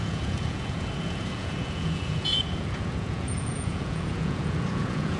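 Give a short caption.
Street traffic.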